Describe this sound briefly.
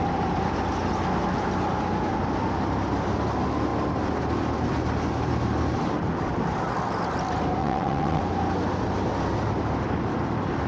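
Go-kart engine running hard, its pitch rising as it revs up and falling as it comes off the throttle, several times over.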